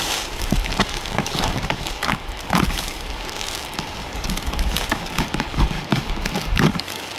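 Knife cutting and prying into a rotting silver birch log, with irregular sharp cracks and crackles of bark and wood breaking away. The loudest snaps come about three seconds in and near the end.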